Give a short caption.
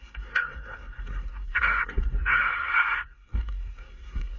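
Water rushing and splashing along the hull of an RS600 dinghy under sail, in repeated louder surges as it hits waves, over a steady low rumble of wind buffeting the camera's microphone.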